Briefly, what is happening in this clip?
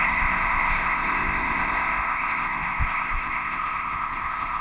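1960 Cooper T-52 Formula Junior's engine running hard at racing revs, heard from the cockpit over a steady rushing noise.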